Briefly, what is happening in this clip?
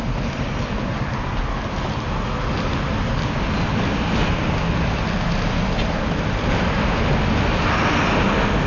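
Road traffic noise and wind rumble on a handlebar-mounted action camera's microphone while cycling: a steady low rumble, with motor vehicles passing.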